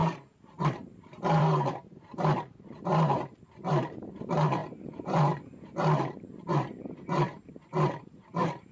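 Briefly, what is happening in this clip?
Male lion roaring, loud: two long drawn-out roars.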